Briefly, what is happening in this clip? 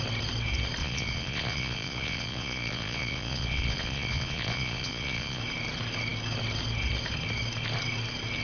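A steady chorus of insects such as crickets: high, rapidly pulsing trills that run without a break over a low steady hum.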